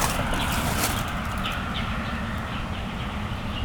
Stepping on leaves, Birds singing, Traffic Sound, Zoom H6 M/S
16 January, 13:02